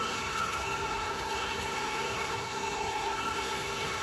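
Electric winch motor running steadily as it reels its line back in, with a steady whine over the motor noise.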